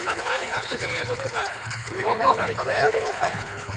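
People talking in the background, the words indistinct, over a low steady rumble.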